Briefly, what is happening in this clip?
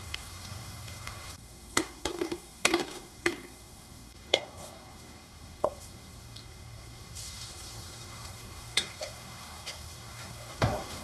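Potato pakoras deep-frying in hot oil in a metal karahi: a steady sizzle with fine crackles.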